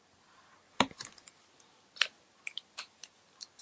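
A few soft clicks and taps from a dry-erase marker used on a small whiteboard and then put down, the loudest about half a second in.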